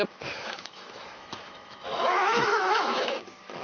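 Zip of a mesh mosquito screen being pulled along a van's door frame, about two seconds in: a rasp lasting a little over a second, its pitch wavering with the speed of the pull.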